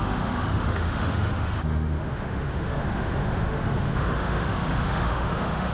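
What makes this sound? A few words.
traffic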